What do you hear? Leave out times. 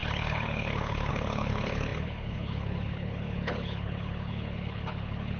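John Deere 1020 tractor engine running steadily under load while its front-end loader bucket pushes through brush.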